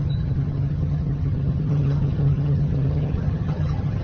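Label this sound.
traffic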